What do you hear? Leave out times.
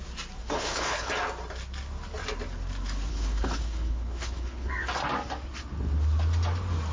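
Clattering of metal trays and a bowl as fish are handled on a tiled stall counter: scattered clicks and a few short scraping noises.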